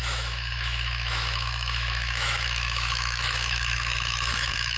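Zetor 7011 tractor's four-cylinder diesel engine running steadily and getting slowly louder as it approaches.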